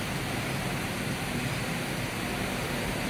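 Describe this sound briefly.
Steady, even whirring noise of LAN-cable twisting machinery running on the factory floor, with a faint low hum under it.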